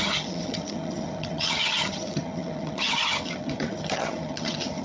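Tape runner drawn across a paper card in three short rasping strokes of about half a second each, with a few light clicks and taps in between.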